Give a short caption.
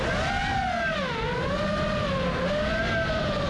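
Brushless motors and propellers of a 5-inch freestyle FPV quadcopter, heard from its onboard camera, whining with a pitch that rises and falls with the throttle.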